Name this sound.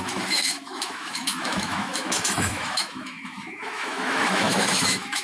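clicks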